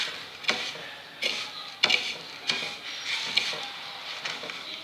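Fingers pressing battered onion rings into dry breadcrumbs on a ceramic plate: a gritty rustle of crumbs with about six light clicks and taps scattered through it.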